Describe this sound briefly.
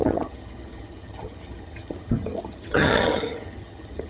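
A man drinking Coca-Cola from a glass, with several loud burps spaced through the stretch.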